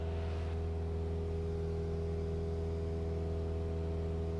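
Steady drone of a Cessna 172's engine and propeller in flight, holding a constant pitch.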